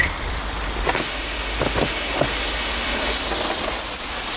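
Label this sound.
steam locomotive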